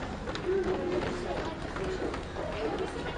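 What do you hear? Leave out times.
A group of people jogging on a wooden gym floor, their footfalls light and irregular, with indistinct voices talking throughout.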